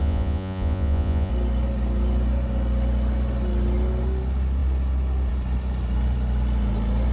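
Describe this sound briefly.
Diesel engine of heavy earthmoving equipment running steadily, with faint wavering higher tones over the drone.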